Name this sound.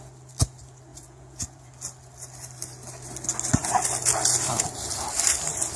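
dog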